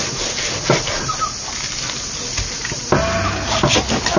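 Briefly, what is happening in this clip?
Kitchen knife cutting raw lamb and chopping bell peppers on wooden cutting boards: irregular knocks of the blade against the board, over a steady high-pitched background hiss.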